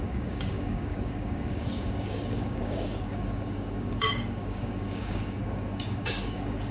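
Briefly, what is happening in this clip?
Noodle soup being eaten from a glass bowl.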